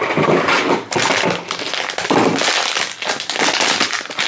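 Silver foil blind-box bag crinkling and crackling as it is crumpled and handled, in irregular bursts.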